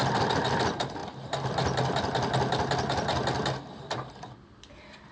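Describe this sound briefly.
Brother sewing machine with a walking foot stitching through a towel hem.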